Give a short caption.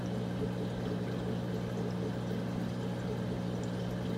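Steady hum and water flow of a Fluval Evo saltwater reef aquarium's circulation pump, with water pouring and trickling through the filtration.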